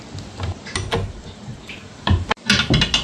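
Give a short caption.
A run of irregular clicks and knocks, as of hard objects being handled and set down.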